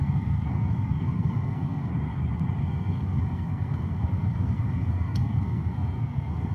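Steady low rumble of a car's engine and tyres heard inside the cabin while driving slowly in traffic, with a single brief click about five and a half seconds in.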